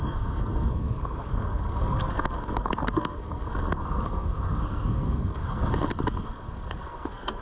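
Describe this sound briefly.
Mountain bike ridden along a dirt trail: a steady rumble of wind on the microphone and tyres on the ground, with many sharp clicks and rattles as the bike jolts over bumps.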